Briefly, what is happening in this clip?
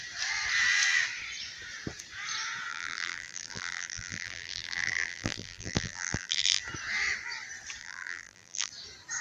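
Birds calling in the trees, many overlapping calls throughout.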